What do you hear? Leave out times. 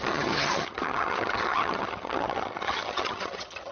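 Gear being handled.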